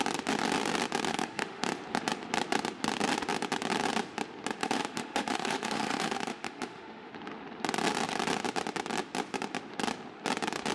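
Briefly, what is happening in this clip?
Aerial fireworks display.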